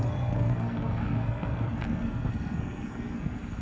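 EGO SNT 2100 cordless electric snow blower running at full throttle, its motor and auger hum fading as the machine moves away, over a low rumble of wind.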